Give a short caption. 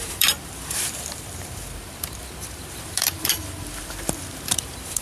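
Metal tent poles clinking and rattling as they are handled on a backpack: several sharp metallic clicks, with rustling of the pack and grass between them.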